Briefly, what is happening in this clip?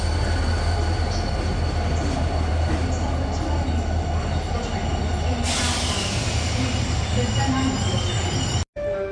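Diesel locomotive running past with a deep, steady engine drone as it hauls passenger cars alongside the platform, with several short high-pitched wheel squeals.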